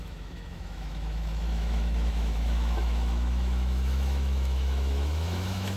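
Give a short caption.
Off-road 4x4 truck engine working on a rock-crawling climb.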